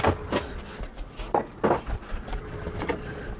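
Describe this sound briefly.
Food jars, bottles and plastic containers being lifted off refrigerator shelves and set down on a countertop: a string of separate clinks and knocks, some ringing briefly.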